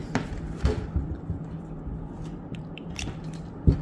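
Small plastic clicks and scrapes as the mouthpiece of a Spec vaporizer is handled and pulled off its body: two sharper clicks in the first second, then a few faint ticks. A steady low hum runs underneath.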